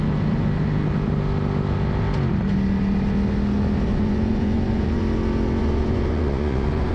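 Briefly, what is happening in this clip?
Ducati Diavel's L-twin engine under way.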